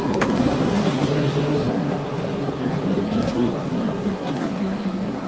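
Steady engine hum and road noise heard inside a moving bus, with a few faint clicks and rattles.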